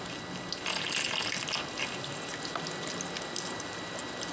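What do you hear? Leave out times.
Water poured slowly from a plastic cup onto packed soil in a plastic tub, trickling and dripping in short spells over a faint steady hiss.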